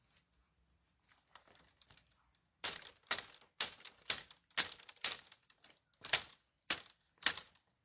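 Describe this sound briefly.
Tool work on bamboo.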